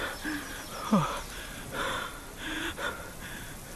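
A frightened man panting in quick, ragged gasps, some of them voiced, about six or seven breaths. About half a second in comes a short sound sliding steeply down in pitch, the loudest moment.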